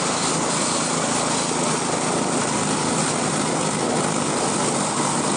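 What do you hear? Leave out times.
Small engine of a homemade motorized dog sled running steadily as the sled travels over snow.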